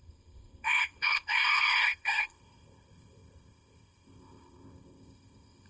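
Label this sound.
rooster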